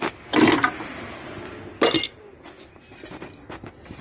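Metal clinks and knocks of engine parts and tools being handled while the timing gear is taken off a Maruti 800 engine: a few sharp knocks, the loudest about half a second in with a short scraping hiss after it and another about two seconds in, between smaller clicks.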